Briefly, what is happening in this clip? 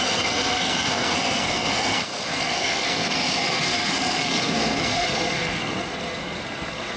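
Long container freight train rolling past at speed: a continuous wheel-on-rail rumble with steady high ringing tones from the wagons' wheels.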